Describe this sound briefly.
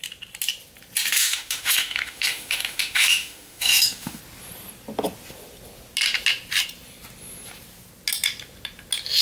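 Clicks, scrapes and rattles of a gas blowback airsoft Glock 17 being field-stripped and put back together: the slide, recoil spring guide and barrel handled and fitted.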